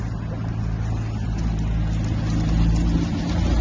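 A steady low engine-like hum, growing gradually louder.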